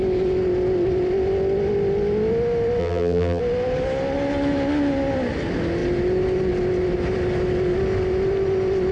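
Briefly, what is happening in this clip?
Cross kart engine running under load at high, steady revs.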